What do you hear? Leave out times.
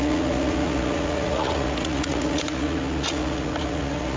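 Steady machine hum at one fixed pitch, with a few clicks and knocks.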